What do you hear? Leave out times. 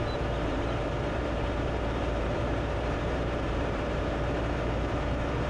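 Trane XR1000 central-air outdoor condensing unit running: a steady hum of the compressor and condenser fan.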